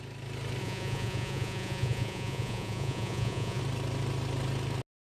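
A small engine running steadily on the pile-driving barge, a constant low hum with no hammer strikes, cutting off abruptly about five seconds in.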